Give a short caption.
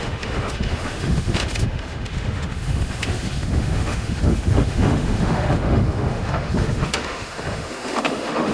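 Rocky Mountain Slayer mountain bike descending a loose dirt trail at speed, recorded from a mic on the bike: continuous tyre noise on dirt with chain slap and frame rattle and many sharp knocks over roots and rocks.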